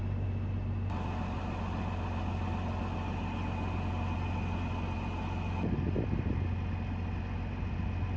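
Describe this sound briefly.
Semi truck's diesel engine idling steadily, heard from inside the cab, with a constant deep hum and a faint high whine.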